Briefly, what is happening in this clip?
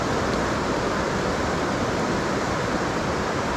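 Stream water rushing steadily over rocks in a shallow riffle, an unbroken hiss of flowing water.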